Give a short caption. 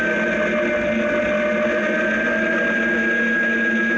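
Zero DSR electric motorcycle's motor and drive whining steadily while riding.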